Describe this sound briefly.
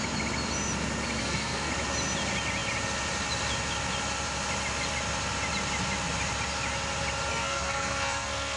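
Bucket truck's diesel engine running steadily, driving the Altec AM55's hydraulics while the boom is lowered toward its stowed position, with birds chirping now and then.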